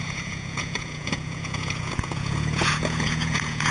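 Jeep Wrangler's engine idling, a low steady hum that grows a little louder about two seconds in, with a sharp click near the end.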